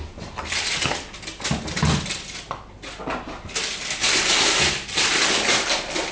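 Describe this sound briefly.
Oven and baking-tray handling: a few knocks.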